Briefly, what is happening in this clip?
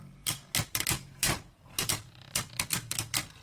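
Two Beyblade spinning tops in a plastic stadium, clashing again and again.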